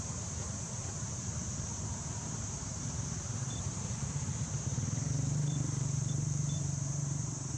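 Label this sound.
vehicle engine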